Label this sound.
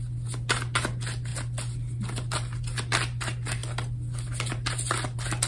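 playing cards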